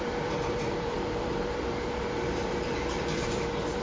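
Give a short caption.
CNC vertical machining centre drilling a metal part: steady spindle and machine hum.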